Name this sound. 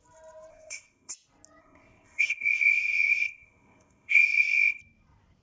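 whistle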